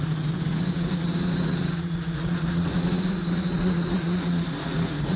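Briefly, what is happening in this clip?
Quadcopter's four SunnySky 980 kV brushless motors and propellers whirring steadily in flight, heard from a camera on the frame, with a steady hum that wavers slightly in pitch as the throttle changes and wind noise.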